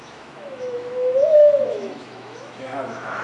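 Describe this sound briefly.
A bird cooing: smooth low hoots.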